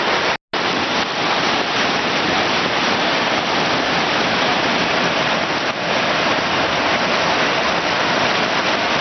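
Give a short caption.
Steady rush of a swollen stream in flood, muddy water churning fast over its banks.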